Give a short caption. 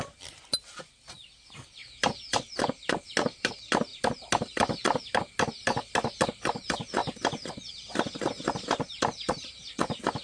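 Sharp knocks, first in short groups of two to four with pauses between.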